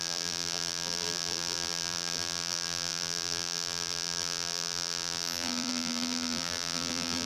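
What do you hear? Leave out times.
Milling machine spindle running with an end mill cutting a notch across metal square tubing clamped in a vise, a steady high-pitched running noise.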